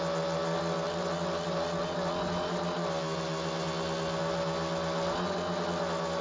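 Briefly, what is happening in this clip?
Electric motors and propellers of a tricopter running with a steady, slightly wavering hum.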